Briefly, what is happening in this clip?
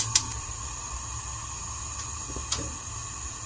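A gas stove burner being lit.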